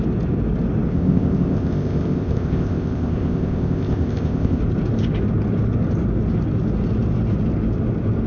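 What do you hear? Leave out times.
Airbus A380 cabin noise on take-off: its four Rolls-Royce Trent 970 engines at take-off thrust, heard through the cabin as a steady loud roar.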